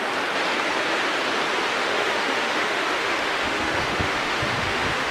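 Shallow mountain river flowing over a stony bed: a soft, steady rush of water with no change.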